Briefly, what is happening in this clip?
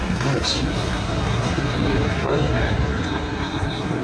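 Indistinct background voices over a steady low hum in a large building.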